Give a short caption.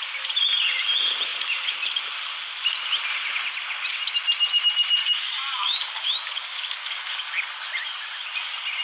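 Birds calling.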